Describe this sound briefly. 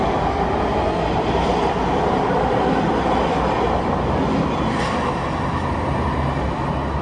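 MARTA heavy-rail train pulling out of the station and running away along the track: a steady rumble and clatter of steel wheels on rail.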